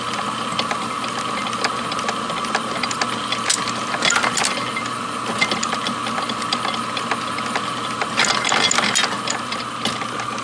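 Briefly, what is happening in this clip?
Early-1900s Deering grain reaper running, its gearing and sweeping rake mechanism giving a steady mechanical hum broken by irregular metallic clanks and clicks.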